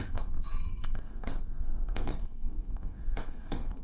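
Hard 3D-printed prop parts being pressed together by hand, a tight push fit. There is a short ringing chink a little under a second in, then several scattered clicks and knocks.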